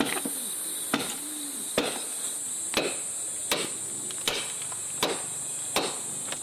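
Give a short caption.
Steady high-pitched insect drone.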